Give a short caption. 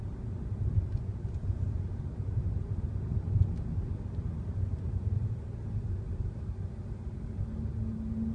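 Car driving, heard from inside the cabin: a steady low rumble of engine and tyre noise.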